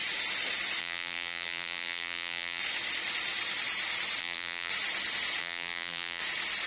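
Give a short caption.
Band sawmill running, its blade cutting through a teak log: a steady machine noise with a steady high whine over it.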